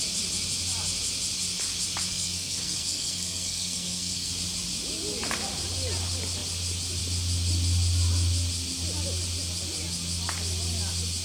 Kojimacho, Moriyama, Shiga Prefecture, Japan - Hatonomori Park in Summer
Cicadas singing and people playing ground golf in Hatonomori Park on a host summer day.